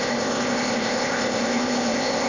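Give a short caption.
Steady hum of the Clausing lathe's motor and drive running, with an even, unchanging pitch.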